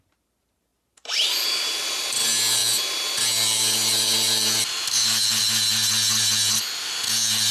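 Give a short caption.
Angle grinder with an abrasive disc grinding down the axle nut and bolt end of a steel caster wheel.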